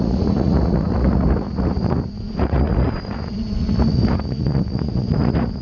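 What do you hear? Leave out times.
DJI FPV drone's motors and propellers running with a high, steady whine that wavers slightly in pitch over a lower hum, under gusting wind rush on the drone's onboard microphone.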